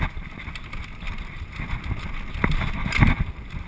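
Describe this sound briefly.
Downhill mountain bike ridden fast over a rough dirt track.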